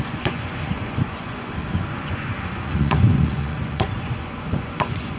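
Basketball bouncing on an outdoor concrete court: four sharp, separate bounces, one near the start and three spaced about a second apart in the second half.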